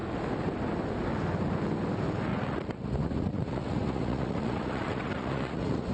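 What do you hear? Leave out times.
Loud, steady wind rushing over the microphone of a camera mounted on a moving Ducati Multistrada motorcycle, with the bike's engine running beneath it.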